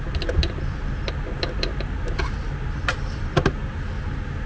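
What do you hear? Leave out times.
Scattered small clicks, taps and scrapes of a screwdriver and screws as screws are driven into the plastic case of a portable suction aspirator, over a steady low hum.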